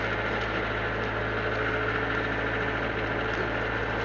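Steady engine and road noise of a pickup truck driving along, with a constant low hum, heard from the open truck bed.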